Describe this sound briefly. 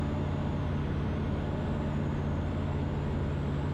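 Steady drone of a Van's RV-12's engine and propeller heard inside the cockpit in flight, a constant low hum with no change in pitch or power.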